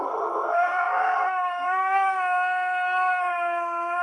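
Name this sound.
dog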